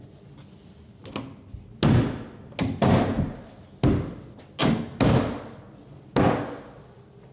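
Wood slat-wall panel being knocked into place onto Lamello Tenso clip connectors. About seven loud, sharp knocks come at uneven intervals after a softer one, each with a brief ring-out.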